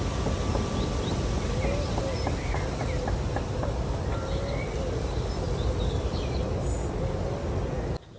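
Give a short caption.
Garden ambience: a steady low rumble with birds calling, scattered short high chirps and a few low, wavering calls.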